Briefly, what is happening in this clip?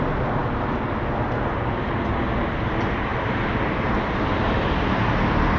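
Steady city road traffic.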